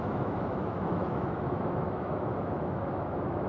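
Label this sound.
road traffic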